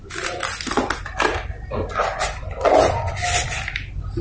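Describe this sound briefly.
Metal spoon scraping and clicking against a plastic bowl and a clear plastic container as crumbled biscuit mixture is scooped, dropped in and pressed down: a faint, irregular run of short scrapes, taps and crumbly rustles.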